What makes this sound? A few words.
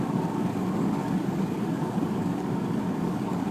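car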